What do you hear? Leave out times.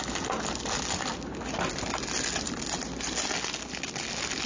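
Clear plastic bag crinkling as hands unwrap a small Wi-Fi adapter, mixed with sharp clicks and taps of handling in a cardboard box.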